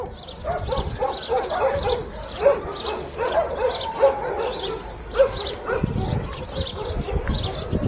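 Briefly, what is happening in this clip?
Puppies yipping and giving short, high barks over and over while they play together.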